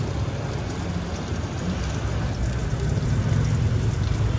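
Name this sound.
frying food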